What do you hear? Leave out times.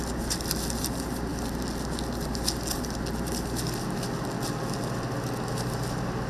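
Hot oil crackling and spattering as cheese stick donuts deep-fry, over a steady low hum.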